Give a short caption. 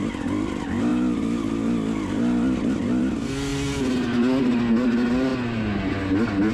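Dirt bike engine running under a rider's throttle, its pitch rising and falling as it revs up and drops back.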